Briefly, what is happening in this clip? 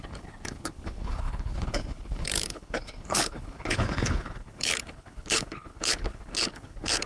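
Socket wrench ratcheting while tightening a bolt on a metal antenna-mast roof bracket: a run of sharp, irregular clicks, with metal parts knocking and rattling on concrete roof tiles.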